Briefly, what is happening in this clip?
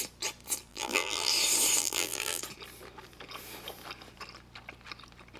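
A person eating wide Chinese glass noodles with braised chicken.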